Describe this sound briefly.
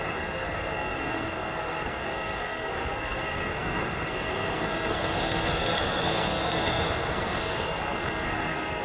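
Onboard sound of a foam RC model plane in flight: a steady motor whine over loud rushing air on the microphone.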